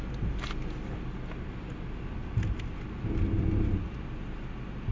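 Steady low rumble of a car's engine and road noise heard from inside the cabin as it creeps along, with a few light clicks and a louder low patch near the end.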